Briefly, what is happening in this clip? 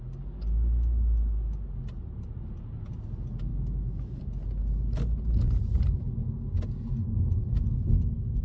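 Steady low rumble of a car driving, heard from inside the cabin.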